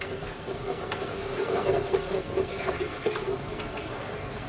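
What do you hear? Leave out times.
Wildlife sound from a nature documentary playing on a TV: vultures squabbling and flapping their wings around a cheetah kill, in scattered scratchy clicks and calls, heard through the TV speaker.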